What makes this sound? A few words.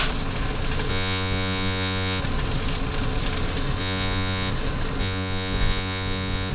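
frying pan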